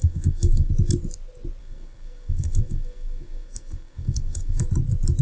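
Typing on a computer keyboard: runs of key clicks in three short bursts, with pauses between them.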